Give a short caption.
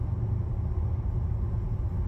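Steady low road and engine rumble inside the cabin of a car moving at highway speed.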